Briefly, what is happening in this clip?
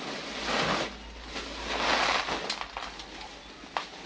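Rustling of a plastic sack being handled over a large basin, in uneven surges.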